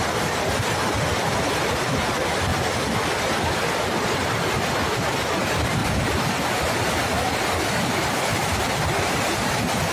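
Muddy floodwater rushing down a swollen river, a steady, even rushing noise. Wind buffets the phone's microphone on and off, with a stronger gust about six seconds in.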